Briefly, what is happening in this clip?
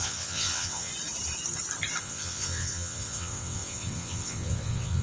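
Hot oil sizzling steadily around a puri deep-frying in a kadhai, with scattered small crackles.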